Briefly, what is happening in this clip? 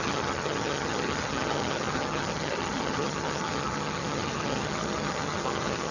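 Double-layer co-extrusion blown film machine running: a steady mechanical hum and rushing noise from its motors, air blowers and rollers, with a few faint steady tones and no distinct knocks.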